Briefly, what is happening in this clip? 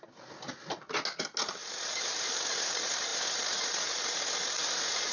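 Knocks and clicks of the wooden table saw sled being handled.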